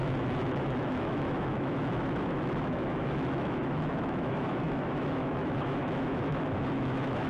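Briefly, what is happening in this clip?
Moscow Metro train running at speed, heard inside the car: a loud, steady rumble of the wheels on the rails with a constant hum running through it.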